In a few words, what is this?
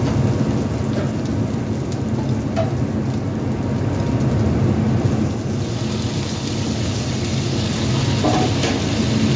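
frying pan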